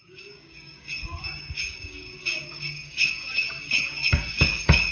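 Brass sleigh bells on a leather strap hung from a door handle jingling, growing louder as the door is shaken. Near the end, about four quick knocks on the door ring through the bells.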